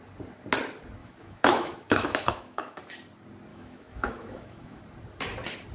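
Thin clear plastic tubs and lids being handled: a string of sharp plastic clicks and crackles, several close together about one and a half seconds in, as a lid comes off and the tubs are moved and set down.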